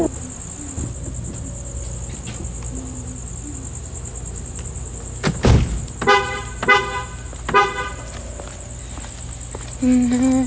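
Three short car horn toots, the loudest sounds, about a second into each other, following a sharp click. Under them run a steady high insect trill and a low hum.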